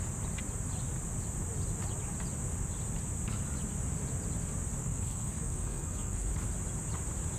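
A steady, high-pitched insect drone, with a low rumble of traffic and wind beneath it.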